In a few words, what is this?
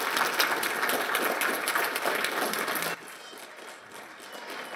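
audience applause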